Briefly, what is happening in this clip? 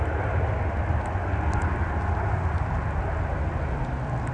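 Twin rear-engined business jet climbing away after takeoff.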